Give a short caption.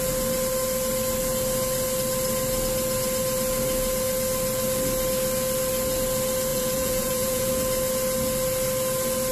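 High-speed CNC engraving spindle running with a steady whine over an even hiss, its diamond tool cutting a pattern into an 18k gold bangle.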